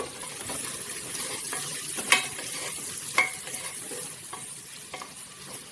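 Chopped onions sizzling in hot oil in an aluminium pressure cooker as a spatula stirs them, with a few sharp knocks of the spatula against the pot, the loudest about two and a half seconds in.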